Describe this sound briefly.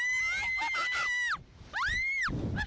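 Slingshot ride riders screaming.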